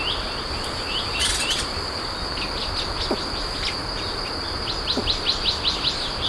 達保農場, 達仁鄉台東縣 - early morning
early morning, Bird cry, Stream sound